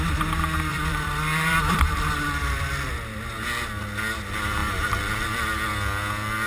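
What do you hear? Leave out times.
Racing kart engine heard from on board, its note climbing as the kart accelerates and dropping away as it slows for corners, several times over.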